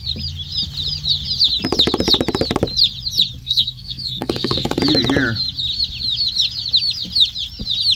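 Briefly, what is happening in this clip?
A flock of newly arrived baby chicks peeping nonstop, a dense chorus of short, high, falling peeps.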